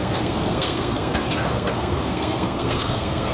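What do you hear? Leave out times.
Steel spatulas clattering and scraping on a teppanyaki griddle as shredded cabbage is chopped and tossed: quick, irregular metal strikes over a steady low rumble.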